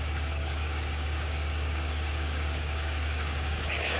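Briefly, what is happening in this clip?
Concrete boom pump truck running steadily under load while pumping concrete.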